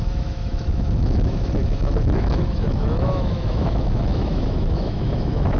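Strong wind buffeting the microphone: a loud, low, fluctuating rumble.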